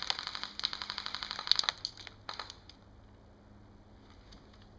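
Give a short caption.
Airsoft gunfire.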